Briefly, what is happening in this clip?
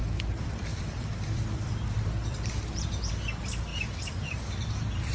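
Outdoor ambience: a steady low rumble.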